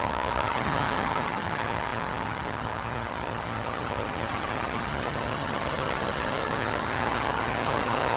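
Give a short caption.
Steady noise of road traffic: tyres and engines of passing vehicles in a continuous wash, swelling slightly as cars go by.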